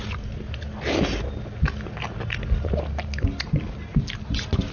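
Close-up eating sounds: fingers squishing and scraping rice against a brass plate, with wet mouth smacks and chewing clicks scattered irregularly.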